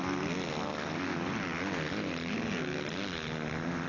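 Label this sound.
dirt bike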